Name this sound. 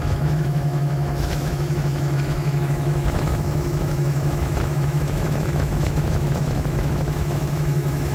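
motorboat engine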